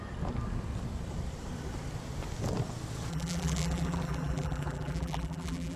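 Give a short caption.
Wind buffeting the microphone of a dashcam on a moving electric kick scooter, over steady low road rumble with a few light clicks.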